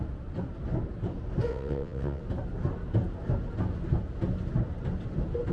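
Commuter train rumbling and clattering on the rails, growing louder, with a brief squeal about one and a half seconds in and again near the end.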